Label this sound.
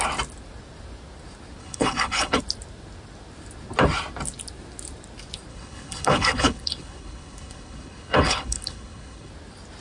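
knife cutting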